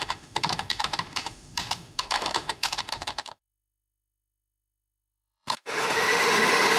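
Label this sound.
laptop keyboard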